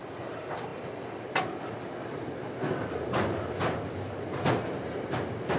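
Freight train's car-carrier wagons rolling slowly past as the train pulls away. There is a steady rumble with sharp metallic clanks and clicks from the wheels and couplings. The clanks come irregularly, about one to two a second, more often in the second half.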